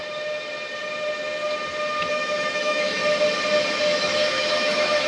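A pair of Siemens Taurus electric locomotives (MRCE ES 64 U2, class 182) moving past at low speed: a steady electric whine with several overtones from their traction equipment, over a hiss of rolling noise that grows louder as the locomotives draw level.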